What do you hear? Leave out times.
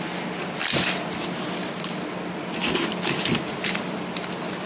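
A cat clawing and tearing at newspaper and scratching the cardboard box it sits in: irregular paper rustles and crackles, with a few louder snaps.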